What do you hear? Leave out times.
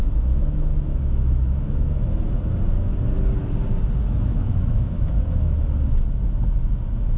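Small sports car's engine and exhaust running under way, with road noise.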